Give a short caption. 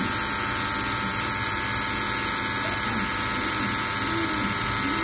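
Rotary tattoo machine running steadily with a constant electric hum as the needle works ink into the skin.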